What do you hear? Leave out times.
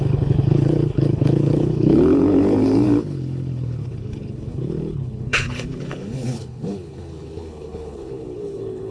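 Enduro dirt bike engine revving up and easing off over and over as the bike is ridden around, its pitch rising and falling in long swells.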